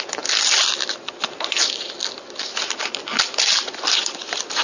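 A Panini sticker packet's foil wrapper being torn open and crinkled by hand: a run of crackling, rustling tears, loudest about half a second in and again a little after three seconds.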